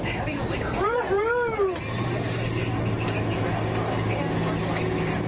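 Boat engine running with a steady low hum, which stands out clearly from about one and a half seconds in, under loud wind and rushing-water noise.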